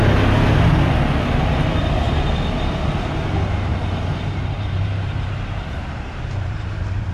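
Motor scooter engine passing close by and fading as it pulls away, leaving a steady low engine hum.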